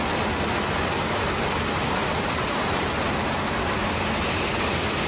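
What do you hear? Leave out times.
Steady hiss of a rain shower falling, heard from under a covered patio.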